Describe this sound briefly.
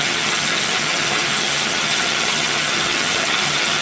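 2010 Toyota Camry's 3.5-litre V6 idling with the hood closed and the climate control on: a steady, even hiss over a faint low hum.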